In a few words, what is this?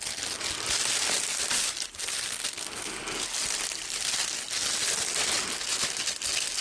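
plastic film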